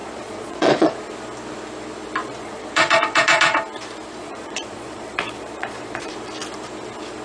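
Kitchen utensils knocking against a stainless steel stand-mixer bowl while dough is worked: one sharp knock about half a second in, then a quick run of about six clinks with a short metallic ring, and a few faint clicks after.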